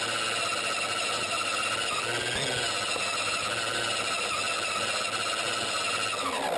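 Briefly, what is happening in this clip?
Motor and gear whine of a scale RC Land Rover Defender 90 crawler driving over rough ground, heard from inside the body shell.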